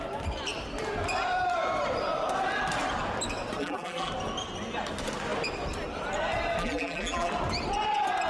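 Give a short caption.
Badminton play in a large hall: sharp racket hits on the shuttlecock and footfalls on the wooden court floor, under continual voices echoing around the hall.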